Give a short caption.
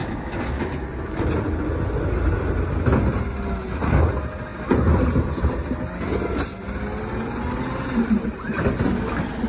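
Autocar McNeilus ZR automated side-loader garbage truck working its lift arm: the engine revs up and down as the hydraulic arm raises, dumps and lowers a cart. Several sharp knocks come from the cart and arm.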